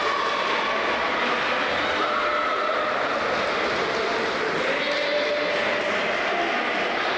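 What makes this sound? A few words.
crowd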